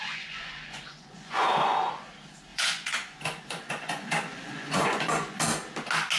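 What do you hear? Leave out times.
A road bike on cycling rollers clattering.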